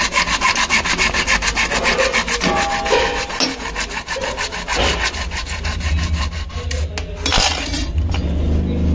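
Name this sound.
hand tool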